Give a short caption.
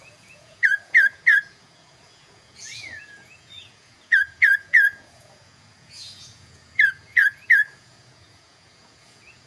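Kaso-kaso songbird singing.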